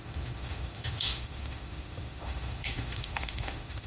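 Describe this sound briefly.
Cockatiels pecking and cracking seeds from a plastic dish: irregular, sharp little clicks and crunches, a few louder ones among faint ones.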